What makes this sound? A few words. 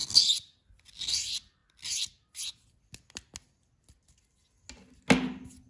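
knife scraping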